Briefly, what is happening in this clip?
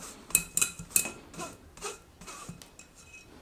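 Flour and cocoa powder being sifted through a stainless steel mesh sieve: a soft steady scraping as a silicone spatula rubs the powder through the mesh.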